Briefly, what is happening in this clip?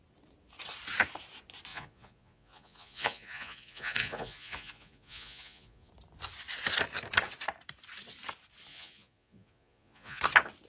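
Pages of a hardcover photobook being turned and smoothed by hand.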